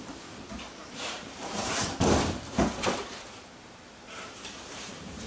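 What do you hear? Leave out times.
Cardboard appliance box being handled: rustling and scraping.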